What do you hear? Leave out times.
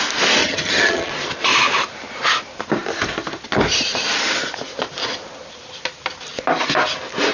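A cardboard box being handled and opened on a wooden tabletop: rubbing and sliding noises, with a few sharp knocks.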